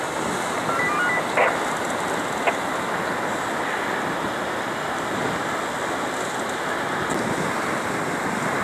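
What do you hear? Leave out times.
Shoreline ambience: wind on the microphone and small waves washing against the rocks.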